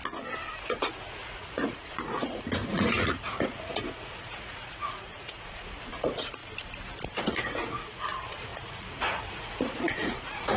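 Metal ladle stirring noodle soup in a large aluminium pot, with irregular clinks and scrapes against the pot.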